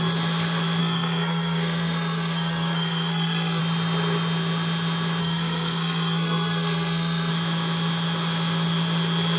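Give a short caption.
Spindle of a 1310 CNC engraver running steadily with a constant whine while its small end mill cuts a brass plate, with a dense cutting hiss. The spindle is driven by an offset motor with a 3:1 reduction for metal.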